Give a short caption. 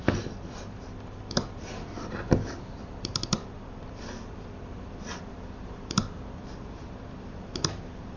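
Irregular clicking and tapping of computer keyboard keys at a desk, sparse rather than steady typing, with a few louder knocks, over a steady low hum.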